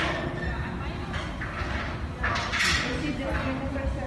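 Indistinct nearby voices in an indoor riding arena, over the soft low hoofbeats of a horse cantering on the sand footing.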